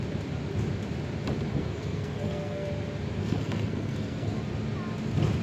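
Interior running noise of an Alexander Dennis Enviro400 double-decker bus on the move: a steady low rumble of engine and road noise, with a few sharp rattles or knocks from the bodywork.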